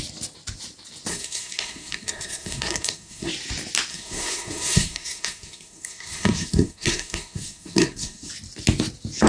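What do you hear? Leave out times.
A sheet of paper being folded and creased by hand.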